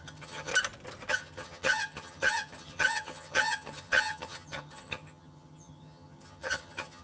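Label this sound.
squeak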